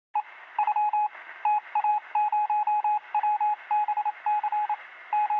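Morse-code-style telegraph beeping: one steady tone keyed on and off in short and long beeps over a hiss of radio static. It starts just under half a second in and cuts off suddenly near the end.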